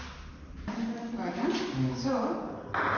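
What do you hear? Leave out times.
Table tennis ball clicking off paddles and the table in a rally, in a large hall.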